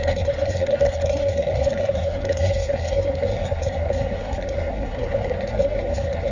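Mountain bike rolling along an asphalt lane: the knobby tyres give a steady hum, with low wind rumble on the microphone.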